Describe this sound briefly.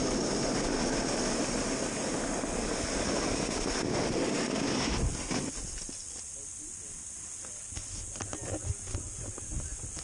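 A snowboard sliding through snow, with wind rushing over the camera's microphone.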